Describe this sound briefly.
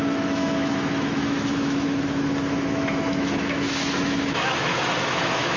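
Excavator digging right beside a stuck tracked tractor, its diesel engine running with a steady drone while the bucket scrapes and crunches through wet soil and corn stalks.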